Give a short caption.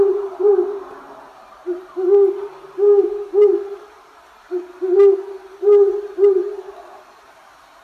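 An owl hooting: short hoots that rise and fall in pitch, given in groups of three.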